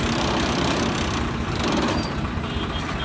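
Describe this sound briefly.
Tractor diesel engine idling steadily, a low even rumble.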